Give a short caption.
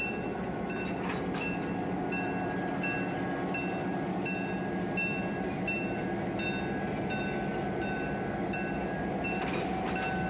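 A slow-moving passenger train's railroad cars rolling past, steel wheels clicking on the rails over a steady high whine.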